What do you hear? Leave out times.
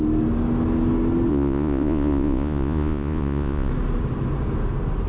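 Porsche 718 Cayman GTS 4.0's naturally aspirated 4.0-litre flat-six pulling hard, its note climbing through the revs and dropping back at each gear change, several times over. A steady low rumble of road noise lies underneath.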